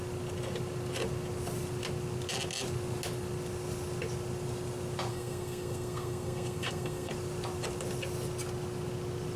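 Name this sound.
hand tools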